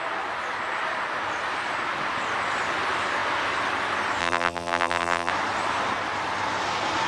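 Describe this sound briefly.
A Canadian Pacific freight locomotive's air horn sounds four blasts, the third one short, over the growing rumble of the approaching train.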